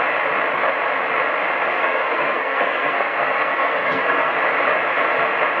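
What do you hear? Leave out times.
Steady hiss of static from a medium-wave AM radio receiver, carrying no programme, with the dull, treble-less sound of the AM channel's narrow bandwidth and a few faint ticks.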